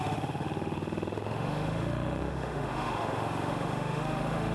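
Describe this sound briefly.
Motorcycle engine heard through a microphone mounted under the seat, running and revving as the bike rides.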